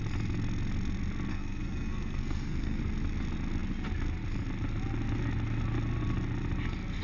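Turbocharged LT1 V8 street truck cruising at a steady speed, its low exhaust drone heard from inside the cab and holding an even pitch and level.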